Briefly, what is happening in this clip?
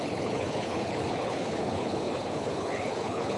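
Ocean surf breaking on a sandy beach: a steady, even rush of wave noise.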